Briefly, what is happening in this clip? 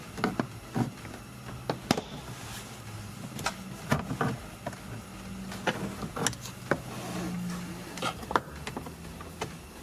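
Hard plastic interior trim panel being handled and pulled at by hand while it is still held by clips, giving irregular sharp clicks, knocks and small rattles.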